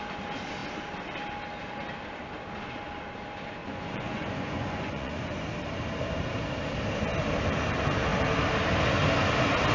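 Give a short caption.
Electric trains on station tracks.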